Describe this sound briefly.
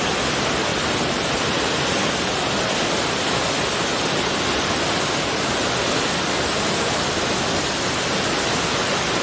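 Ocean surf breaking over a rocky shore, a steady, even rush of water and spray.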